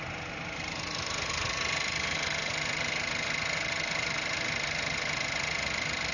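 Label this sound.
car engine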